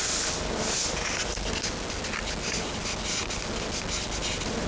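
Soft rubbing and scuffing noise with a scatter of sharp clicks, the loudest about one and a half seconds in: handling noise from a handheld camera being moved.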